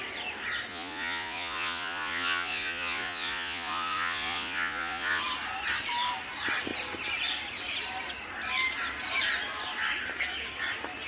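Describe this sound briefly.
A flock of domestic geese honking and calling continuously, many short calls overlapping.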